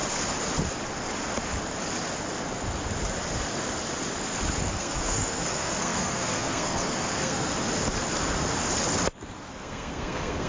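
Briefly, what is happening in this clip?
Loud, steady rush of whitewater rapids heard from a kayak running through them, with paddle strokes splashing in the water.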